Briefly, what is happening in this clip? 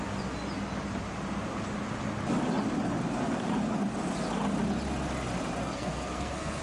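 City trams running past on street track.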